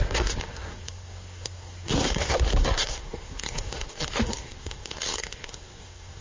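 Crackling and scraping handling noise from a phone's microphone as it is moved about, in irregular bursts, loudest about halfway through, over a low steady hum.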